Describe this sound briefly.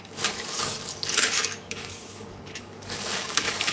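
Dry pasta pieces rattling and clinking onto a steel plate as they are shaken out of a plastic bag and stirred by hand, in three bouts with short pauses between.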